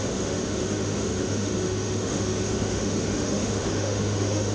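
Steady drone of a WC-130J hurricane hunter's four turboprop engines and airflow, heard from inside the cabin. It is a strong low hum with a few fixed tones above it and an even rush of noise, unchanging throughout.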